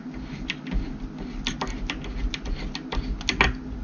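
Irregular light clicks and scrapes of a screwdriver turning a screw down into a radio's steel chassis, over a faint steady hum.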